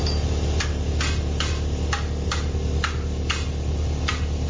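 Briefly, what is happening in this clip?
Steady hum of a running air compressor under the work.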